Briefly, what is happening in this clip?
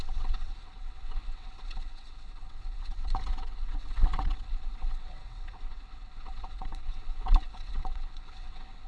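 Mountain bike descending a rough dirt trail at speed: heavy wind rumble on the chest-mounted camera's microphone.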